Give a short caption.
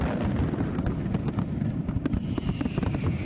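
Large aerial fireworks display at full intensity: a dense, continuous barrage of bangs and crackling shell bursts.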